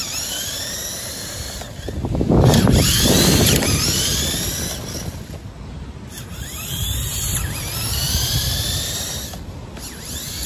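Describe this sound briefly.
LEGO Technic RC car's electric motors and plastic gear train whining as it drives, the whine sweeping up and down in pitch again and again as its speed changes.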